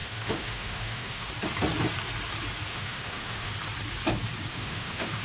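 Galunggong (round scad) sizzling as it fries in oil in a pan, a steady high hiss. A few light clicks of metal tongs against the pan as the fish are turned.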